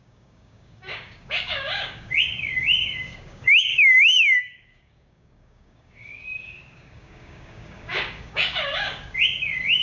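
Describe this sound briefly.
Alexandrine parakeet whistling: several bursts of clear, gliding whistle phrases, each a few quick up-and-down warbles, with shorter rough rising calls just before them.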